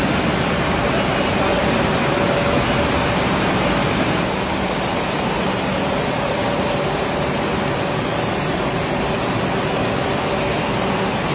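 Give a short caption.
Steady noise of sago pearl (sabudana) processing machinery running: conveyor belts and motors, a continuous rushing din with a low steady hum.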